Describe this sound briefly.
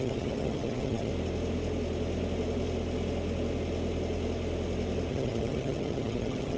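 Diesel engine idling steadily, an even low rumble that does not change.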